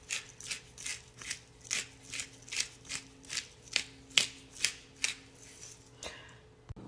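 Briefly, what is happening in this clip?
Hand-twisted pepper mill grinding black peppercorns.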